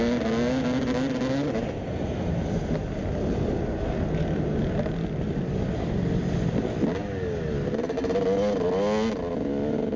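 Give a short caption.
Motocross bike engine being ridden hard on a dirt track, its revs rising and falling repeatedly as the throttle opens and closes, heard close from a helmet-mounted camera.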